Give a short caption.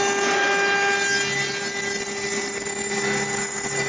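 Stone CNC router spindle running with a steady high whine while its cutter grinds into a stone slab under a water coolant spray.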